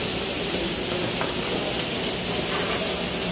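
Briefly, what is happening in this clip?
Steaks sizzling on hot cast-iron sizzle platters, a steady hiss.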